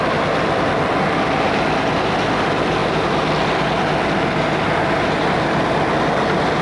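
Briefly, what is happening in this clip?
A harbor tug's diesel engine running steadily while it works past under tow load, its propeller churning the water.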